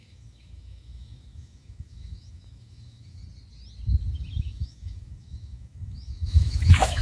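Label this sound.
bird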